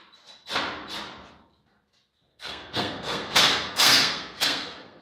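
Sharp knocks on the hand-made sheet-metal body panels in two quick bursts, about a dozen in all, each dying away quickly; the second burst is the louder.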